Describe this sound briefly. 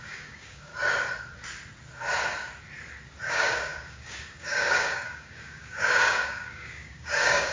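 A woman breathing hard while doing squats.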